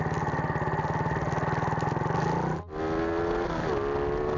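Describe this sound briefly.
Suzuki Raider 150 Fi's single-cylinder four-stroke engine running as the motorcycle is ridden.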